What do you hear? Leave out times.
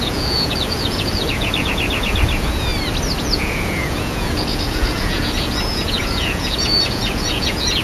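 Songbirds singing all around a wetland: a continuous jumble of high chirps, warbled phrases and quick trills, over a steady low background hiss.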